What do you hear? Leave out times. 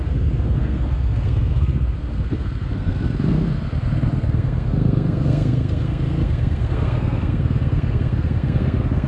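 Honda CB500X's parallel-twin engine running at low revs off-road.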